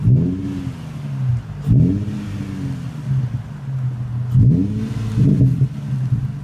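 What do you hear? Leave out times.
2003 Infiniti G35's 3.5-litre V6 exhaust with the main muffler deleted: a steady idle, blipped into about six quick revs that climb and fall straight back.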